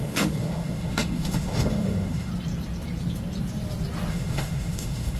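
Two sharp taps about a second apart, then a few faint clicks over a steady low background hum.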